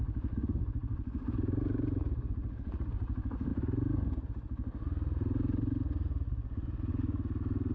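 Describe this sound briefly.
Single-cylinder four-stroke dirt bike engine on a trail ride.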